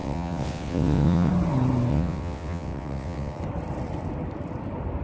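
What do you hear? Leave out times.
Small inflatable boat under way: its motor running steadily, with water and wind noise on the microphone.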